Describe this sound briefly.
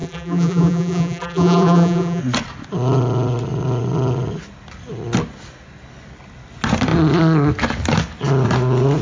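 Miniature schnauzer play-growling in repeated short bouts while tugging at an empty cardboard ice-cream-bar box.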